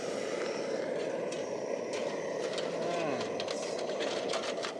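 MSR XGK EX liquid-fuel camping stove burning at full flame with a steady rushing noise. Metal pot clinks are heard from the middle on, more of them near the end, as a pot is set on the burner.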